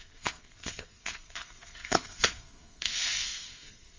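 Tarot cards being dealt from a hand-held deck and laid on a table: a quick run of crisp card snaps and taps, then a short hiss of a card sliding across the surface near the end.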